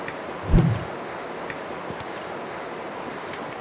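Steady rushing wind noise on the microphone, with one low thump a little under a second in and a few light footstep ticks on the dirt trail.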